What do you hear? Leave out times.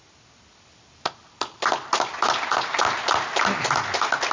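A small group of people clapping.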